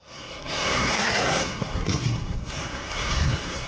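ARRMA Kraton 1/5-scale 8S RC truck being driven and jumped: a noisy run with a sharp knock about a second in and low thuds at about two and three and a half seconds in.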